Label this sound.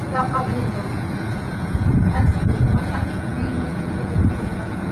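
rumble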